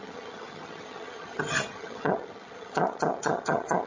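Cleaver cutting on a wooden chopping board as garlic cloves are sliced. After a quiet start there is a brief scrape, then a single knock a little after two seconds in, and from about three seconds in a quick run of cuts, about four to five a second.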